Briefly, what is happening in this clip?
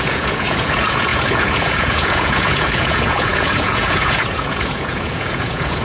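Water trickling and running in a small stream, a steady splashing rush that jumps louder or quieter abruptly a few times.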